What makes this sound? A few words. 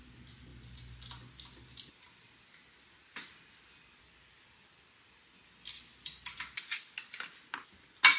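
engine parts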